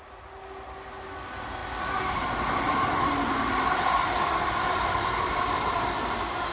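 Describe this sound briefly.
A diesel multiple-unit passenger train passing close by.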